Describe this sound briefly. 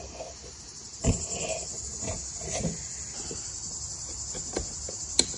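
A screwdriver scraping caked, greasy dirt off the old iron parts and gear of a jack, with scattered scrapes and knocks.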